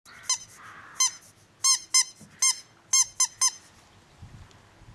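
Dog's squeaky toy squeezed about eight times in quick, uneven bursts: short, high-pitched squeaks, some in pairs and a run of three.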